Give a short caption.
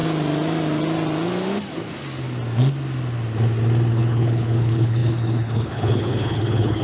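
Turbocharged International Harvester pulling tractor with a 466 cubic inch engine under full throttle, pulling a sled.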